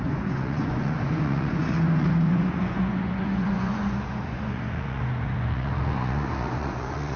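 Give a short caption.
City road traffic.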